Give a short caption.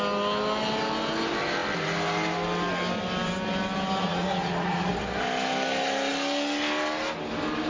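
Lexus IS300 race car's 3.0-litre inline-six heard from inside the cabin while it is driven hard, its note climbing through the revs and dropping back repeatedly as it is run through the gears, over road and wind noise.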